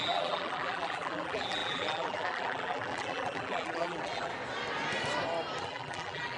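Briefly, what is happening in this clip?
Volleyball hall ambience: the ball being hit and bouncing again and again, overlapping chatter and calls from players and spectators, and echoing in a large hall.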